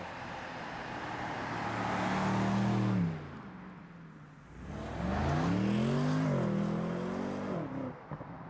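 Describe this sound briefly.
BMW M850i Convertible's twin-turbo V8 accelerating hard.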